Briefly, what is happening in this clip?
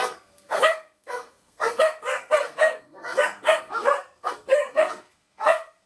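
Dog barking over and over in quick runs of short barks, with only brief pauses between runs.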